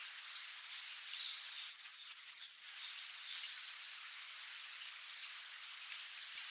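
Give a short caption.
Forest songbirds singing and calling.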